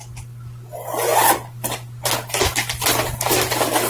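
Rustling and scraping of fabric and yarn being handled close to the microphone, a quick irregular run of scrapes from about a second in, as a crocheted wool blanket is gathered up and brought to the camera. A steady low hum runs underneath.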